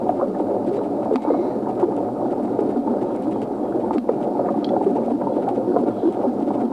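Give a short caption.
Steady, muffled rushing water noise with a few faint clicks.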